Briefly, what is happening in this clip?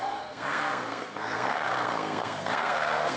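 Trail motorcycle engine revving hard in repeated bursts.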